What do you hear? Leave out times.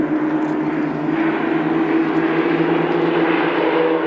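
Several Extra 300 aerobatic planes flying in formation overhead. Their propellers and six-cylinder Lycoming engines drone together as a layered, steady hum whose pitch drifts slowly up and down.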